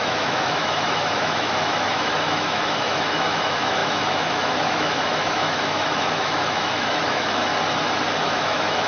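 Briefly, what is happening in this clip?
Henry vacuum cleaner motor running steadily with an even rushing whine.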